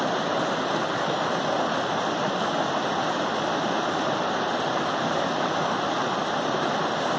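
Mountain stream rushing over rocks: a steady, even rush of water that cuts off suddenly near the end.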